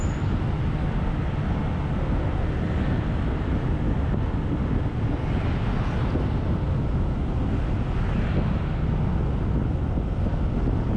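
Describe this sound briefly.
Steady wind rush on the microphone over road traffic noise, as when filming while riding along a street.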